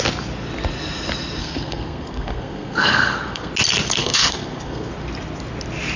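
Scattered light clicks and clinks of takeout food containers and disposable wooden chopsticks being handled at a table, with a cluster of sharper knocks about three and a half seconds in.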